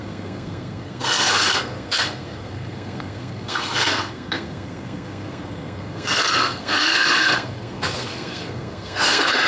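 A kitchen utensil scraping against a pan or dish in about half a dozen short rasping strokes, with two brief sharp clicks between the first few.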